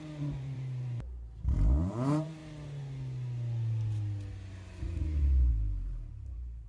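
Mitsubishi Lancer four-cylinder engine through a freshly installed HKS axle-back exhaust, revved hard twice about two seconds apart, the pitch shooting up and falling back each time. A slower third rev follows, then it drops back to a steady idle near the end.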